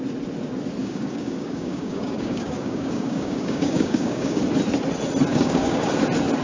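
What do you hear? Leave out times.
Miniature steam railway heard from aboard its passenger carriages: a steady rumble and clatter of small wheels on the track.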